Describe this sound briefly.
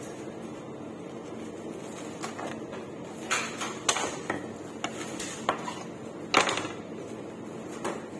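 Irregular sharp knocks and clinks of a utensil working inside a brass cocktail cup, over a low steady hum.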